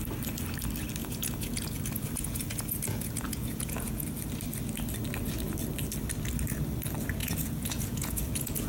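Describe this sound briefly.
A cat eating wet pâté cat food off a ceramic plate.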